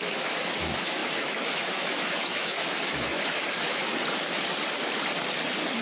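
Steady, even rushing of running water from a mountain stream, with a few faint short high chirps over it.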